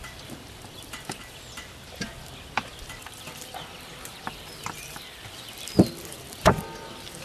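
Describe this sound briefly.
Hands rubbing herb butter over a raw turkey on a metal tray.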